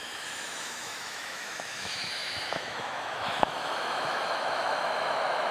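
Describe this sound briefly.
A man blowing by mouth through the air-mattress-style valve of a LuminAID inflatable solar lantern. It is one long, steady hiss of breath as the lantern's plastic body fills with air.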